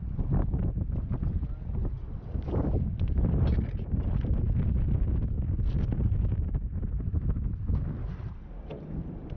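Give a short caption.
Wind buffeting the camera microphone in an open boat.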